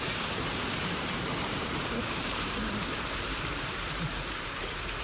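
Car tyres driving through floodwater on a street, a steady rushing splash of spray that swells briefly in the first second and again about two and a half seconds in.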